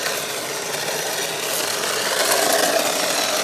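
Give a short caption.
Toy radio-controlled car's small electric motor and gears whining as it drives over asphalt, the pitch rising and falling as it speeds up and slows.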